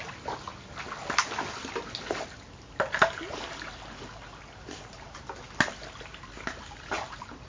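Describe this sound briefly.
Swimming-pool water splashed by a swimming labrador and a person.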